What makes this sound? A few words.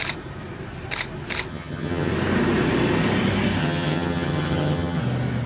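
camera, car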